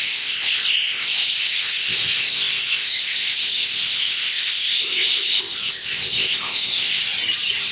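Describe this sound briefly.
A flock of budgerigars chattering and chirping without a break, a dense, steady mass of overlapping high-pitched calls.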